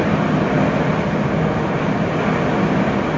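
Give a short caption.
Blizzard wind blowing hard in a steady rushing roar, swelling and easing a little with the gusts, with wind buffeting the microphone.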